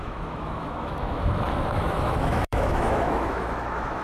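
Cars passing close by on a road: engine and tyre noise swells about a second in and then fades, broken by a momentary dropout near the middle.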